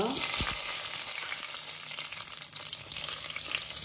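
Mustard seeds and dry red chillies sizzling in hot oil in a stainless-steel pan, the tempering stage of the dish, while a wooden spatula stirs. There is one soft knock about half a second in.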